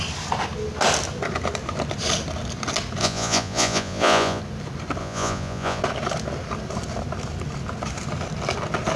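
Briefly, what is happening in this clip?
Metal deck screws and a wooden board being handled on a tile floor: scattered clicks and knocks.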